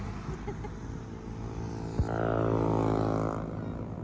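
Motor vehicle traffic on a road: a steady engine and road rumble. About two seconds in there is a sharp knock, then a louder engine note swells, falls slightly in pitch and fades.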